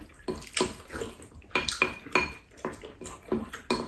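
Wooden spoons scraping and knocking against ceramic rice bowls as two people eat: an irregular run of short clicks and scrapes, a few of them ringing briefly.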